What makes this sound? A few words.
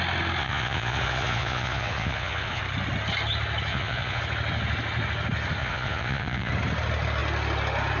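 tractor engine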